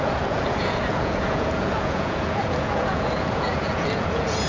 Yungay, Valdivia, Los Ríos, Chili - AMB VALDIVIA HARBOUR LARGE SEA LIONS BIRDS BOAT WET TRAFFIC FAR MS MKH MATRICED
This is a recording of the harbour located in Valdivia. I used Sennheiser MS microphones (MKH8050 MKH30) and a Sound Devices 633.